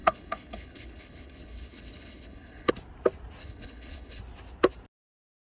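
A handful of sharp knocks, about six, spaced unevenly over a low steady rumble and hiss. The sound starts abruptly just after the beginning and cuts off abruptly about four and a half seconds in.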